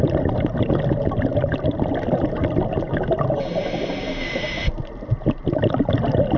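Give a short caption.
Underwater sound at a coral reef.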